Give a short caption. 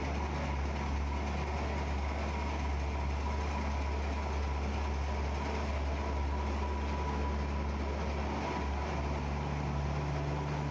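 Snack production line machinery running with a loud, steady low hum and a faint high whine.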